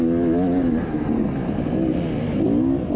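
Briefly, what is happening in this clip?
Enduro dirt bike engine heard from on board, revving up and down as the rider accelerates and shifts along a dirt track.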